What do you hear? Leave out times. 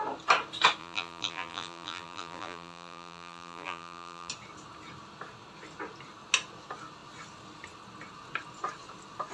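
Chopped garlic frying in olive oil in a nonstick pan.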